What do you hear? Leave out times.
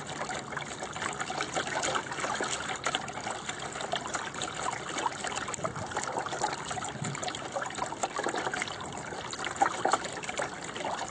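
Water trickling and splashing along the hull of a small sailing dinghy under way.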